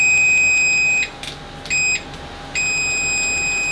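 ANENG DM830L multimeter's continuity beeper sounding a steady high-pitched tone as the test probes close the circuit, measured at about 73 dBA. The beep cuts off about a second in, sounds again briefly around two seconds, then comes back near three seconds and holds.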